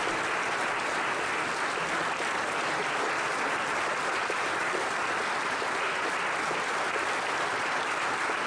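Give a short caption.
Theatre audience applauding.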